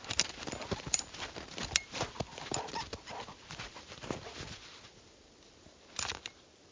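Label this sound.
footsteps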